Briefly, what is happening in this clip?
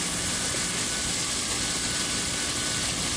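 Curry paste of garlic, curry powder and turmeric sautéing slowly in hot oil in a pot: a low, steady sizzle.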